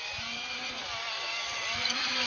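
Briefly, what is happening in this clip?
Electric drive motors and gearboxes of a 1/12-scale Hobby Engine RC crawler crane whining as it moves over rough ground, the pitch wavering with the throttle.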